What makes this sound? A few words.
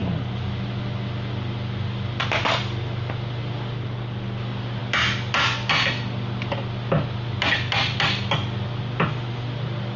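impact wrench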